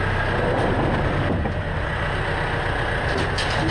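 A vehicle engine idling steadily, with sharp metallic knocks as the aluminium soapbox cart is handled: one about one and a half seconds in and a quick cluster near the end.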